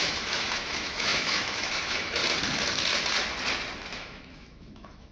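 Packaging of a cardboard protein box crackling and crinkling as it is pulled open by hand. The crackling is dense and continuous for about four and a half seconds, then drops to faint handling.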